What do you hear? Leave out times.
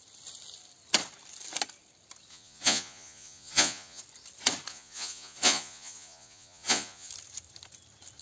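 A blade chopping into the base of a thick green bamboo culm.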